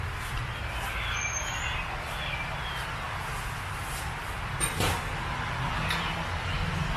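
Outdoor ambience: a steady low rumble with a few faint bird chirps, and a single sharp click or knock a little past halfway.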